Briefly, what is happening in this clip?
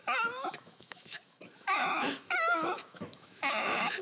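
West Highland white terrier whining.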